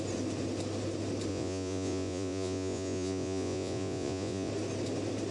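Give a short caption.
Tow truck driving along a motorway: a steady engine drone over road and tyre noise.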